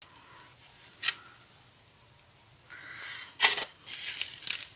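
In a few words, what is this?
paper handling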